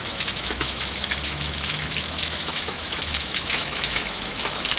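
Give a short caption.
Steady rain falling on wet stone paving: an even hiss with many small drop ticks.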